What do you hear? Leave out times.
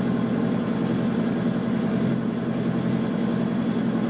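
Schweizer 300CBi helicopter's piston engine running just after start, heard inside the cockpit.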